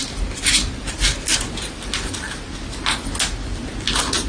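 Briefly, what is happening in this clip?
A sheet of origami paper being folded and creased by hand: faint, crisp paper clicks and short rustles at irregular intervals.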